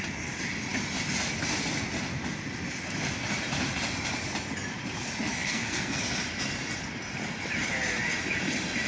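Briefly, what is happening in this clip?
Freight cars of a Norfolk Southern train rolling past.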